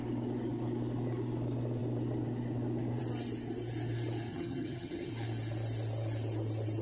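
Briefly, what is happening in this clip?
Airliner cabin noise while climbing after takeoff: the engines' steady drone with a strong low hum and rushing air.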